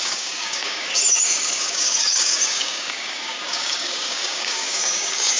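Baby macaque giving thin, high-pitched squeals in a few bouts, with several faint clicks in between.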